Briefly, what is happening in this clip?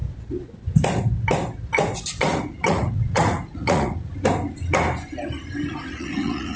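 A loud steady hiss.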